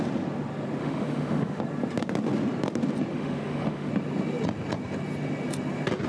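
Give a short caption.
Fireworks display: aerial shells bursting in many sharp bangs at an irregular pace, over a continuous low rumble.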